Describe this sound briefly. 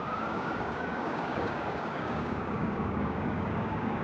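Fire truck's Federal Q mechanical siren winding up and coasting down over and over, each wail rising quickly and falling slowly.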